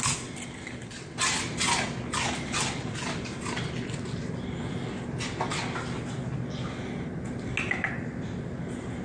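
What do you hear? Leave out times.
A dog crunching and chewing crispy puffed cinnamon twists, many short irregular crunches and clicks in clusters, with a faint steady hum underneath.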